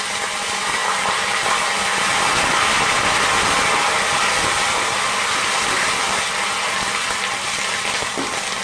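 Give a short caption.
Neem leaves sizzling and crackling in hot oil in a small kadai.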